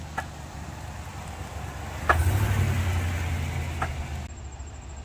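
2021 Cadillac Escalade making a banging noise: three sharp bangs about two seconds apart, the middle one loudest, over a low vehicle hum. This is the sign of a fault whose cause the owner never learned.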